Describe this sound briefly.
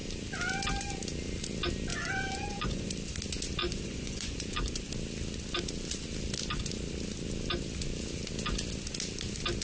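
Sheet of origami paper being folded and creased by hand, a steady crackle of many small clicks and rustles.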